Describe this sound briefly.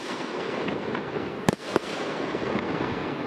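Aerial fireworks display in full barrage: many sharp bangs of bursting shells and cakes, packed close together over an unbroken noise of bursting effects.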